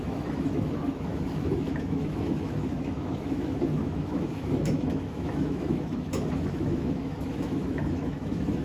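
Steady running and splashing of brine from a wooden hand pump, with a few faint clicks.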